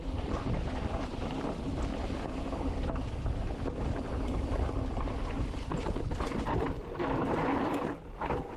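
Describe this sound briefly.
Mountain bike riding fast down a dirt singletrack: wind buffeting the camera microphone over the rumble of tyres on dirt, with scattered knocks and rattles from the bike over the bumps.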